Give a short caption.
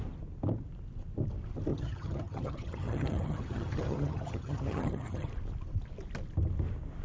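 Kayak paddle strokes and splashing water as a plastic kayak is paddled along.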